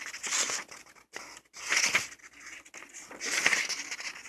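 Paperback book pages being flipped: three papery swishes with light rustling between them.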